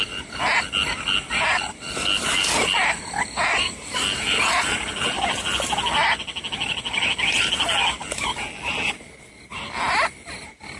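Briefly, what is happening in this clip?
Frogs calling after heavy rain: many short, repeated croaks.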